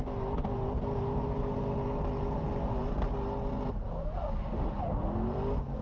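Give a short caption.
Drift car's engine revving hard through a run.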